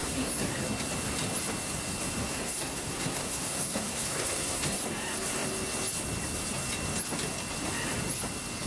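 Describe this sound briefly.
Victorian Railways K-class 2-8-0 steam locomotive K160 running along the line, heard from its footplate: a steady rush of steam hiss and rolling wheel-on-rail noise, with a thin high tone held steady above it.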